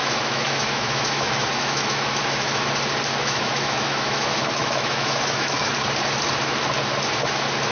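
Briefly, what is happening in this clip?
Steady whooshing of room fans and an air conditioner running, with a low steady hum underneath.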